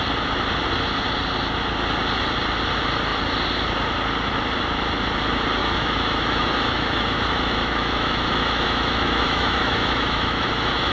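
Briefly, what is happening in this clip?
Steady rush of wind and road noise from a mounted camera on a moving vehicle.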